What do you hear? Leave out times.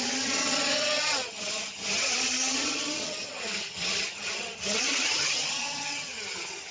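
Y6 multirotor (DJI F550 frame, six brushless motors on 10-inch propellers) in acrobatic flight. The motors and props whine and buzz, their pitch rising and falling continually as the throttle is worked.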